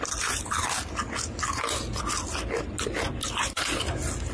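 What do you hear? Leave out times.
Hard freezer frost being crunched: a dense, irregular run of sharp, crisp crunches.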